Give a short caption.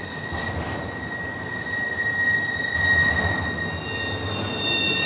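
Double-stack intermodal freight train rolling past: steady rumble and clatter of the steel wheels on the rails.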